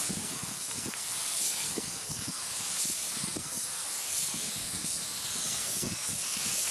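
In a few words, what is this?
spray gun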